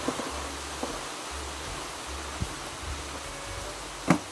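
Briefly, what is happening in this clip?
Honeybees buzzing around an opened hive, with a few sharp knocks from hive equipment being handled.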